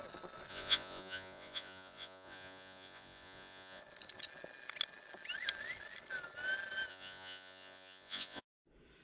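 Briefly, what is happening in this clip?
Scattered clicks and taps of epoxy bottles, tools and wooden ring blanks being handled on aluminium foil while the rings are glued up with two-part epoxy.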